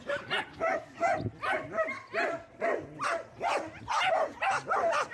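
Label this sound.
dog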